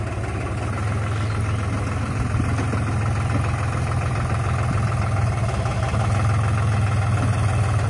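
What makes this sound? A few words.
tractor engine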